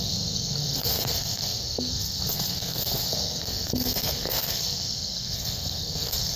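A few slow, irregular footsteps with a steady, high-pitched insect chorus, crickets or similar, running behind them.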